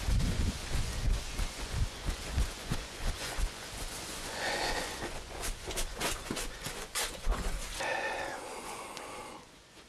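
Footsteps of a person walking across grass and then down concrete steps, with knocks from the handheld phone's microphone being bumped along the way and a sharp click a little before the end.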